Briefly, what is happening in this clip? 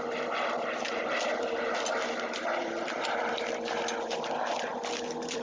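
Dead palm fronds, branches and broken wood rustling and crunching as they are walked over and handled.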